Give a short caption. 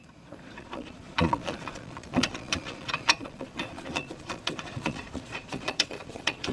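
Irregular metallic clicks and knocks as a brake caliper and its bracket are handled and worked into place over a new disc rotor.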